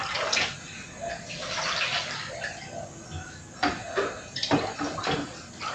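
Water splashing and sloshing as hands work in a bucket of water, with a few sharp knocks and clinks of kitchenware about four and five seconds in.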